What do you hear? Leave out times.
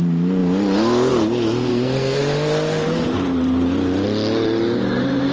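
Porsche 911 GT2 RS's twin-turbo flat-six at full throttle. Its pitch climbs steadily through each gear and drops at every upshift.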